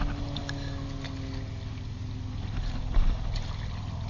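A passing engine's hum, falling slightly in pitch and fading out about two and a half seconds in, over a steady low rumble. Scattered light clicks and one louder thump come from small fish being picked up and handled on rocky ground.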